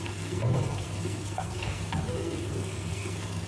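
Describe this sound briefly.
Dishes being washed by hand in a plastic washing-up bowl: water sloshing as pans and plates are handled and scrubbed, with several knocks of dishes and pans against each other. The first knock rings briefly, like metal.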